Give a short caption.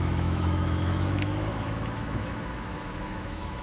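Car engine pulling away and driving off.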